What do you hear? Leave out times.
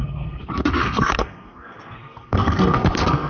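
Dense crackling, scraping and knocking handling noise as a camera on a flexible gooseneck is worked around inside a furnace's sheet-metal cabinet.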